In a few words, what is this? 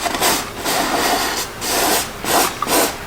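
paintbrush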